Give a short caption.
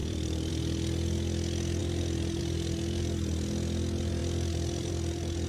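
Quad bike (ATV) engines running on the move, their pitch wavering up and down with the throttle.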